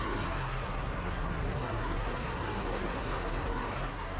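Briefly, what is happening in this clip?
Small waves lapping and washing onto a sandy beach, a steady rush of surf with some wind on the microphone.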